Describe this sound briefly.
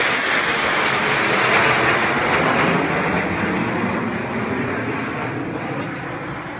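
Four Blue Angels F/A-18 Hornet jets flying over in tight formation.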